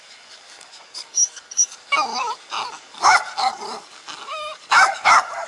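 A small shaggy dog barking repeatedly, a run of barks starting about two seconds in, with the loudest barks near the end.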